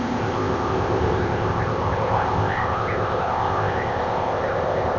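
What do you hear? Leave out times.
Drag-race car engines at the starting line.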